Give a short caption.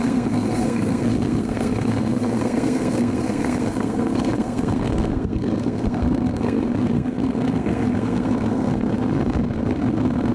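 Steady rush of wind and road noise on the microphone of a camera riding along on a road bike at speed, with a steady low hum running under it.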